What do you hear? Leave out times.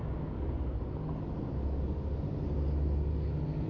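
Road traffic heard from a moving bicycle: a steady low rumble.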